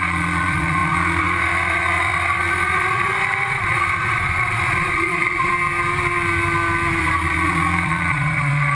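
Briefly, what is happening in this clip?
Sport motorcycle engine running hard on track.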